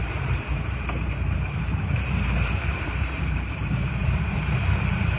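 Fishing boat's engine running steadily, a low rumble with wind noise on the microphone.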